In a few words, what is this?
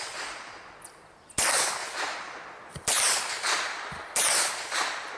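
rifle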